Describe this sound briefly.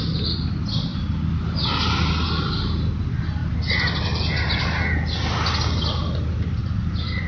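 Birds calling again and again in short chirps over a steady low rumble.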